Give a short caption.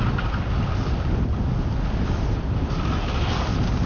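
Wind rushing over the microphone of a camera carried by a skier running downhill.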